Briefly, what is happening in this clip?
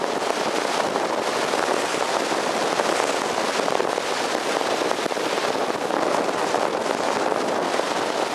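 Steady rush of wind and road noise over a roof-mounted camcorder's microphone at highway speed, a rough crackling hiss that holds level throughout.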